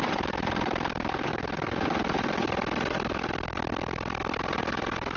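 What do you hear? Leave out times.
An engine running loudly and steadily: a dense, even noise that holds level, with no speech over it.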